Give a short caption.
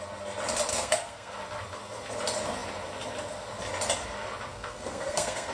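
Handheld electric mixer running steadily, its beaters churning a thick, lumpy mixture in a stainless steel bowl.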